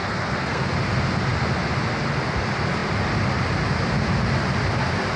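Heavy rain pouring down, with muddy floodwater rushing past: a steady, even noise of water.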